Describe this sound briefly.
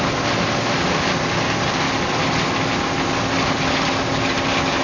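John Deere 8820 Titan II combine running under load while harvesting corn: the steady note of its 225 hp diesel engine mixed with the constant whine and rush of the threshing and separating machinery.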